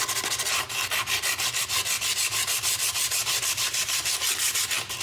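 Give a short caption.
Hand sanding the saw-cut edges of a wooden board with a square of 100-grit sandpaper to knock off splinters: fast back-and-forth rasping strokes.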